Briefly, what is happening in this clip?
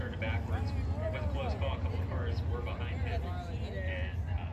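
410 sprint car engines running at low speed in a steady low rumble as the field circles under caution, with spectators' voices nearby.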